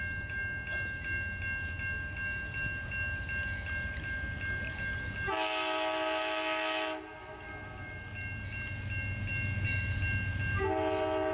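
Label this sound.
train horn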